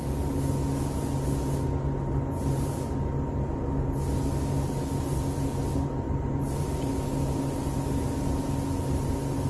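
Steady mechanical hum with a few constant low tones and a fainter higher tone over an even hiss.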